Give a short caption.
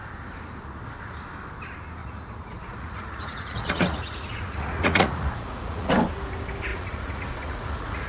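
Ride-on lawn mower engine running steadily.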